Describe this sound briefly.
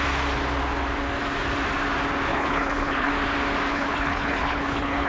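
Steady rushing noise of wind and rolling tyres on a bicycle-mounted GoPro while cycling, with a constant low hum underneath.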